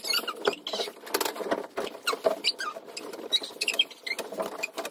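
Bedding and pillows being handled and patted down on a bed: a quick, irregular run of soft rustles and small taps. It opens with the end of a brief high squeal.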